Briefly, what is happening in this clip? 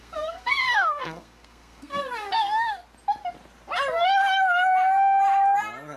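A small dog howling.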